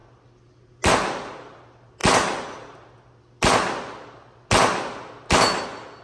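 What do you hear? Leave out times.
Semi-automatic pistol fire echoing off concrete walls.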